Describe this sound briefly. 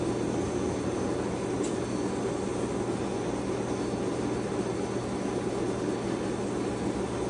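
Steady low mechanical hum under a faint hiss.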